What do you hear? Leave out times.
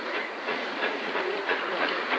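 Steam locomotive approaching under steam, its exhaust and running gear making a steady rushing clatter.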